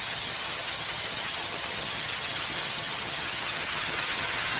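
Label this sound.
hail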